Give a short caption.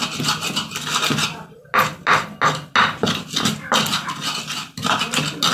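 Pestle grinding red chilies and salt in a cobek mortar.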